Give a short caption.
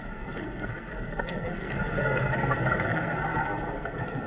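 Scuba diver breathing through a regulator, heard from an underwater camera.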